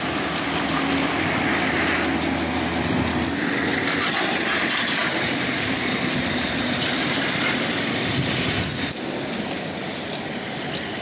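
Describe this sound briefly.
Electric trolleybuses running past amid street traffic, their traction motors giving a rising whine as they pull away.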